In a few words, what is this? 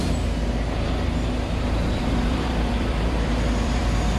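excavator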